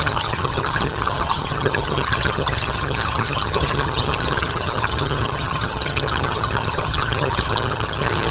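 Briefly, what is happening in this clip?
Water fountain trickling and splashing steadily, an even flow of running water.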